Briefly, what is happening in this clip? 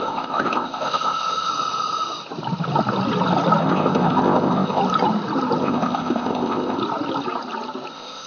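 Scuba diver breathing through a regulator underwater.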